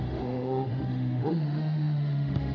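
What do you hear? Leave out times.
Kawasaki Z1000's inline-four engine through an SC-Project aftermarket exhaust, running on the move. Its pitch steps and slides up and down as the throttle is worked.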